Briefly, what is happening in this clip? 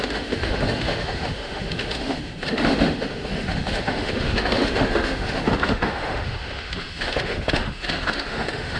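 Mountain bike riding fast down a rough downhill trail: tyres rolling over dirt and rock, the bike rattling and knocking hard over bumps and drops.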